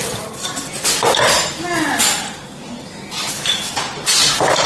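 Two short bursts of kitchen clatter, about a second in and again near the end: knocks and clinks as a wooden rolling pin and utensils are handled on the worktop while pizza dough is rolled out.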